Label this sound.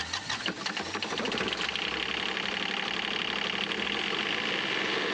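diesel generator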